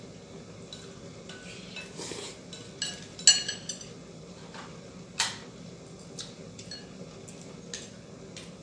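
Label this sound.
chopsticks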